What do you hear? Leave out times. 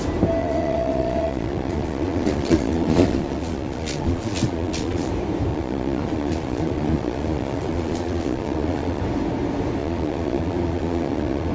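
Inside a Bombardier Flexity Outlook streetcar: steady low rumble and hum of the car.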